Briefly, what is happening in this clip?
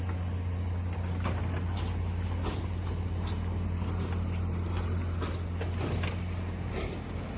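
Heavy diesel earthmoving machinery running.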